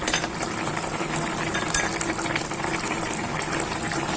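Bombay duck (lote fish) simmering in its own released juices in a kadai, a steady bubbling, with two brief clicks, about a third of a second and two seconds in.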